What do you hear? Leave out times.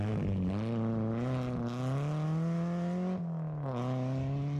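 Peugeot 206 RC rally car's four-cylinder engine revving hard on a gravel stage, its pitch climbing and dropping sharply again and again through gear changes and lifts as the car passes, over several edited passes.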